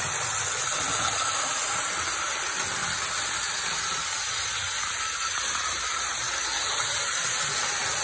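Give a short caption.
Hornby OO gauge Flying Scotsman model locomotive running on the layout: a steady whirring hiss from its small electric motor and wheels on the track.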